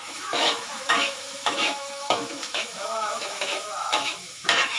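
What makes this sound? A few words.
stir-frying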